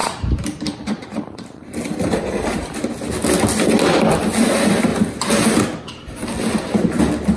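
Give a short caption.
Cardboard shipping box being cut open with a box cutter and its flaps pulled apart: irregular scraping, tearing and rustling of cardboard and packing tape, with a few sharp knocks.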